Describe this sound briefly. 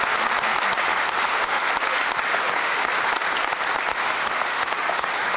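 Audience applauding at the close of a talk: dense, steady clapping from a large room.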